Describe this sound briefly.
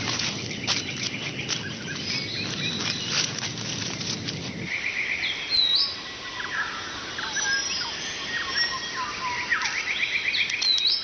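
Scratching and rustling of soil and dry leaf litter, thick with small clicks and crackles, as a malleefowl chick digs up through its nest mound.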